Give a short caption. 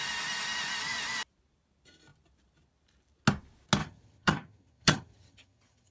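Workshop tool sounds on a rusty metal bread cutter. Hand tools scrape and pry at the blade's fixing.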